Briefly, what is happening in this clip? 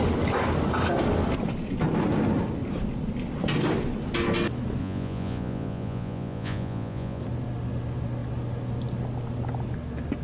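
Kitchen knife chopping roasted red peppers on a plastic cutting board, a quick run of sharp strokes.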